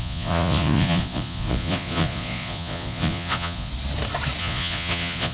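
Hands working the rubber door-sill trim and carpet of a car's door opening: scattered rustles and small plastic-and-rubber clicks as the trim is pulled aside and the carpet folded back, busiest about a second in.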